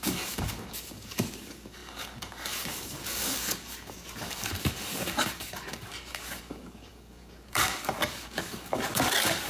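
Cardboard mailer box being opened by hand: rustling and scraping of cardboard flaps, with a sudden louder stretch of cardboard handling about seven and a half seconds in and more loud bursts just after.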